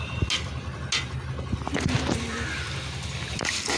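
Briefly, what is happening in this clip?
Hot oil sizzling in an iron kadhai as pani puri shells fry, a steady hiss.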